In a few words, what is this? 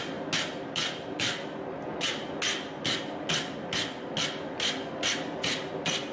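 wire brush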